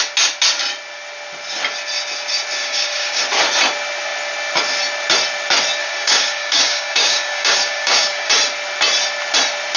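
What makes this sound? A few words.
wire brush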